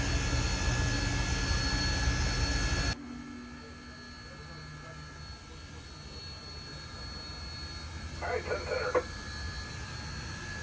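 Steady roar and hiss of the Union Pacific Big Boy 4014 steam locomotive heard inside its cab, cutting off suddenly about three and a half seconds in, then a quieter steady hiss that slowly grows.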